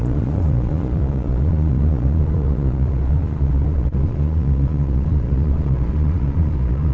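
A car driving at steady speed: a low, even rumble of road and engine noise.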